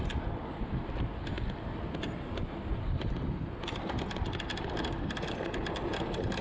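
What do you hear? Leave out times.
Riding an e-bike along a city bike lane: a steady low rumble of wind and road noise, with constant rattling and clicking from the bike and its front cargo box over rough pavement, and car traffic alongside.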